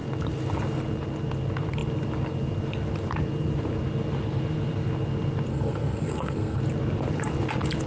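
Fingers squishing and mixing soft rice with mashed bhorta on a ceramic plate, with scattered small wet clicks and taps of fingertips against the plate. Near the end comes a louder, rough scraping rush for under a second as the food is pressed together into a mouthful. A steady low hum runs underneath.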